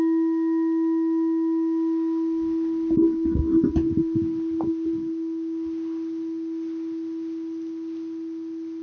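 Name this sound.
singing bowl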